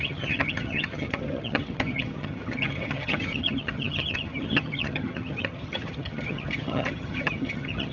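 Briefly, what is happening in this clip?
A group of young chicks peeping continuously, a dense run of short high chirps, with light ticks of beaks pecking crumbled feed from a plastic feeder.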